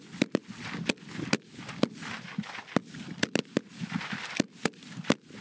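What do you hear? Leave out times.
Many rifle shots in quick, uneven succession from a firing line of bolt-action rifles, among them a 6.5x55 Swedish Mauser m96, during a timed rapid-fire string at 100 m.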